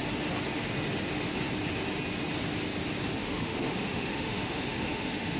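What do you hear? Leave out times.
Steady drone of a running PVC-insulated cable extrusion line and its factory machinery, even noise with a few steady hum tones underneath.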